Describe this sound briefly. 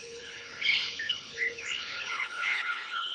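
A dense chorus of many wild birds chirping and calling over one another, with a steady rapid pulsing trill in the background and low repeated calls underneath.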